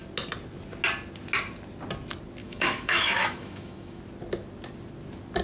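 Spatula scraping and knocking against a stainless steel stand-mixer bowl and its flat beater: a string of sharp clinks and scrapes, the loudest knock just before the three-second mark, followed by a short scrape.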